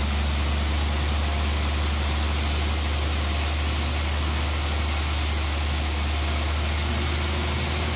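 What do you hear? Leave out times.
Large band sawmill running with a steady, loud, low drone while a big slab of suar wood is fed through its blade.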